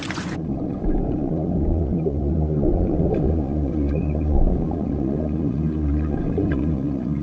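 Surface water noise for about a second, then a sudden switch to underwater sound: a muffled, low rumbling wash of water with all the high sounds gone.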